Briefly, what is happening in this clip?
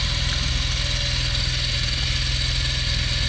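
Air-cooled flat-six of an early Porsche 911, on carburettors, idling steadily with no revving.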